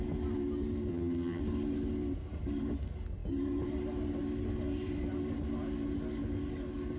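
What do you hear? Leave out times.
Steam locomotive's deep chime whistle, three notes sounding together, blown in the long-long-short-long pattern of a grade-crossing signal.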